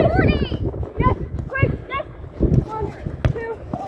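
High-pitched voices of players calling out on the field, and one sharp thud of a soccer ball being kicked about three and a half seconds in.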